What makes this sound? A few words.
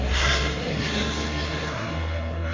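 breathing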